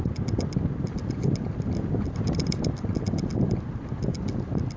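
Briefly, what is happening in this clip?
An electric Tesla Model 3 Performance driving on a snow-packed track: tyre and snow noise with wind buffeting the roof-mounted microphone, full of irregular knocks and clicks.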